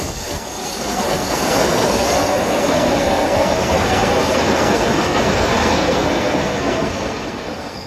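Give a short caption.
Long freight train of tank-container and open gondola wagons rolling past.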